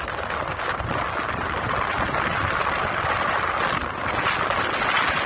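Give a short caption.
Steady rush of wind and road noise from a moving car, heard through its open window.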